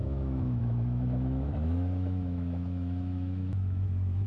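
Arctic Cat Wildcat XX side-by-side's three-cylinder engine idling steadily, its pitch shifting slightly about two seconds in, with a single light click later on.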